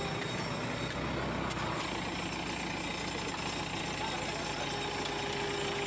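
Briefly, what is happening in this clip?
Diesel engine of a backhoe loader running steadily, its note unchanging throughout.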